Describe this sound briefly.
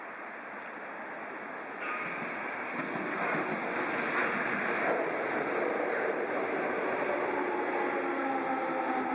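Yokohama Municipal Subway Blue Line train running into the station.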